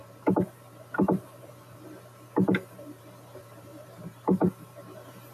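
Computer mouse clicks: four quick double clicks, each a pair of sharp strokes, over a faint steady low hum.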